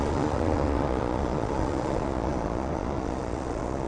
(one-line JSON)
{"title": "Praça da Sé - Sé, São Paulo - SP, 01016-040, Brasil - Estação da Sé", "date": "2019-05-03 16:24:00", "description": "Gravamos dentro de um vagão da estação da sé, próximo ao horário de pico.", "latitude": "-23.55", "longitude": "-46.63", "altitude": "769", "timezone": "America/Sao_Paulo"}